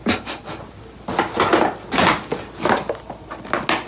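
Brown paper meal-kit bag rustling and crinkling in short irregular bursts as it is handled and lifted.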